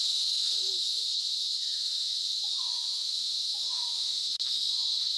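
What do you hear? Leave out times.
Loud, steady high-pitched drone of an insect chorus.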